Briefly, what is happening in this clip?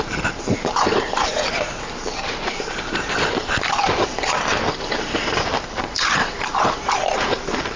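Crunching and chewing of a mouthful of powdery blended ice, in irregular crisp crunches.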